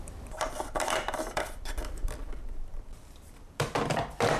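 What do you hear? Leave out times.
Small objects being handled at close range: many light clicks, taps and clatters, with a few busier stretches of rustling and knocking.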